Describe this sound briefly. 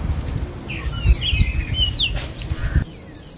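Several wild birds chirping and calling in short notes over a steady high-pitched drone.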